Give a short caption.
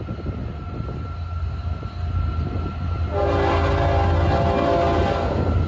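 Florida East Coast Railway GE ES44C4 freight locomotive's horn sounding three long blasts, the last two close together, over the low rumble of the approaching train.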